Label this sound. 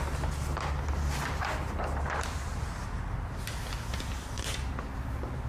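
paper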